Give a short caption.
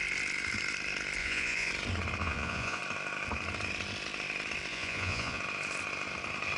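Husqvarna T540 XP top-handle two-stroke chainsaw running.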